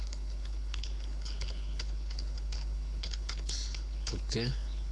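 Computer keyboard typing: irregular, scattered key clicks as a web address is typed, over a steady low hum.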